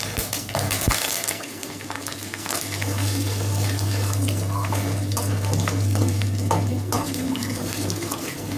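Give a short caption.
Curry leaves and tempering spices sizzling in hot oil in a stainless steel kadai.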